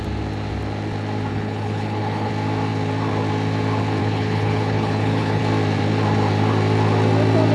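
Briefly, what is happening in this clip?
Suzuki GN125's single-cylinder engine running at a steady speed, slowly growing louder.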